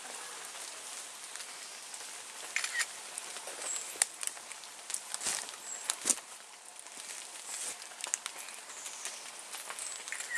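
Footsteps crunching and snapping over leaf litter and twigs, a few sharp cracks standing out midway, against a steady outdoor hiss, with a few short bird chirps.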